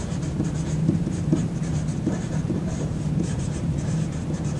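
Felt-tip marker writing on a sheet of paper, a faint run of short strokes as letters are drawn.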